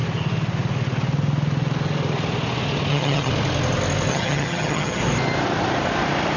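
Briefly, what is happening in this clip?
Truck engines running as trucks drive past on a road, over general road traffic.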